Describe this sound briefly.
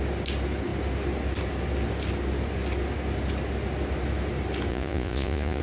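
Close-up eating sounds of fried fish and arugula leaves being chewed.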